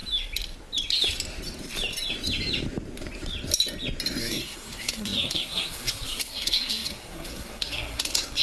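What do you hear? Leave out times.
Small birds chirping repeatedly, over light metal clinks and handling noise from a T-handle wrench turning the cylinder bolts of a grass-trimmer engine.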